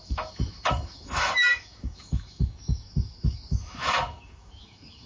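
A run of soft, regular low thumps, about three to four a second, that stop just before four seconds in, with a few brief rustles among them.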